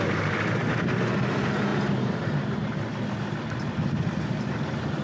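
A small utility vehicle's engine idling steadily with a low, even hum.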